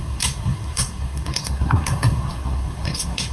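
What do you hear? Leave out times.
Light, sharp clicks and taps at uneven intervals.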